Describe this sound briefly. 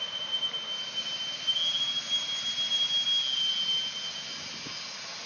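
Insects droning.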